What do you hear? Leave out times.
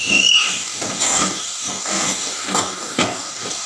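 A steel spoon clinking and scraping against a metal cooker pan, again and again, as shallots, tomato and dried red chillies are stirred while they fry in oil.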